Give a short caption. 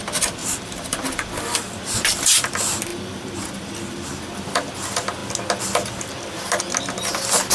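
Snap-off utility knife blade scraping and cutting through the overhanging edge of thin wood veneer, trimming it flush. Scattered clicks and scrapes.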